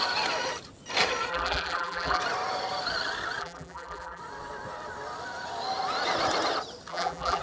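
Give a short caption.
Tamiya High-Lift Hilux RC truck's electric motor and gearbox whining in many short bursts as the throttle is blipped on and off, the pitch rising and falling.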